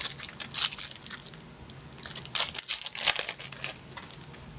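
A pack of Allen & Ginter baseball cards being handled, crinkling and rustling in two spells: one at the start and another around the middle.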